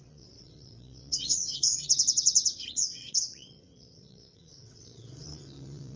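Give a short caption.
Yellow-fronted canary (Mozambique canary) singing in about five bursts of high, fast trilling phrases.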